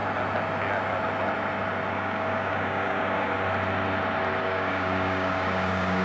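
Cessna 208 Caravan's single PT6A turboprop engine and propeller at takeoff power as the plane rolls and lifts off: a steady high whine over a low propeller drone, the drone growing stronger near the end.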